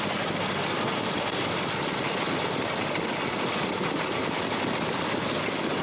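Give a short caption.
BMP-1 tracked infantry fighting vehicle driving off-road: its V6 diesel engine and tracks make a steady, dense, noisy sound.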